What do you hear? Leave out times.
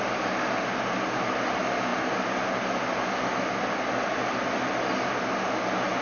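Electric fan running: an even, unbroken noise with a faint low hum underneath.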